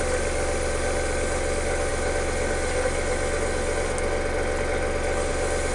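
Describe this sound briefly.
Airbrush compressor running with a steady motor hum, while cleaner is flushed through the airbrush with a constant hiss of air.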